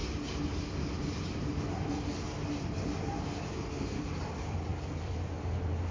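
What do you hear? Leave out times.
Hong Kong MTR M-Train running, heard from inside the car.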